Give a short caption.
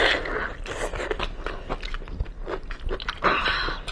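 Close-up eating sounds of a braised pork trotter: biting and chewing the soft, fatty meat, with many sharp wet clicks and smacks.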